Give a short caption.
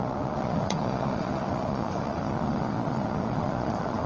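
Steady low outdoor background rumble.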